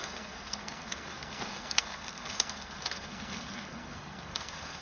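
Dry reed thatch bundles rustling as they are handled, with irregular sharp crackles of the stiff stalks.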